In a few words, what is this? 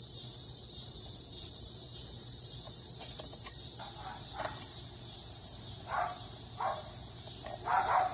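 insects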